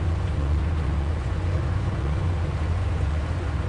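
A boat's outboard engine running steadily at low speed, a low even hum, while the boat makes a slow turn.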